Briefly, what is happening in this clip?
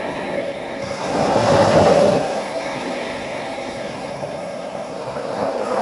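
Sea waves breaking and washing up a sandy beach.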